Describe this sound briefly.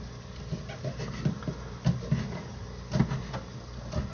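Small kitchen knife chopping portobello mushroom on a small wooden cutting board.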